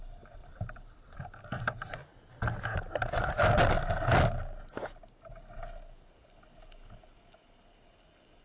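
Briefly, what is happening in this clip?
Underwater recording with a steady motor hum, as of a boat engine heard through the water, over a low rumble and scattered clicks.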